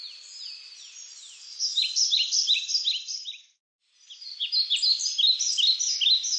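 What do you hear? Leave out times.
Songbirds singing, a run of quick trilled phrases with short pauses between them.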